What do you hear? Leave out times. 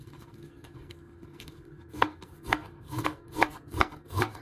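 Kitchen knife slicing thin shreds off a raw red cabbage onto a cutting board.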